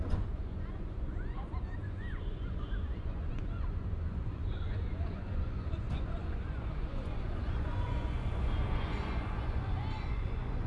bangalor, cricket field
sunday afternoon, near a sandy field that is used for cricket play. about 5 amateur teams playing parallel the national indian game.
international city scapes - social ambiences and topographic field recordings
Karnataka, India, February 2011